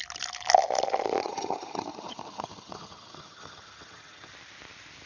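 Liquid poured, with a crackling fizz that is loudest in the first two seconds and dies away by about three seconds in, leaving a steady faint hiss.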